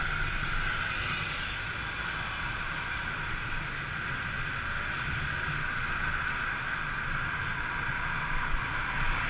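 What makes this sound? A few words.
traffic noise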